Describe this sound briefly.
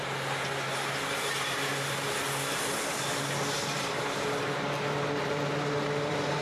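Six-axle electric locomotive FZe 6/6 2002 running with a train of heritage coaches, a steady motor hum over wheel-and-rail noise.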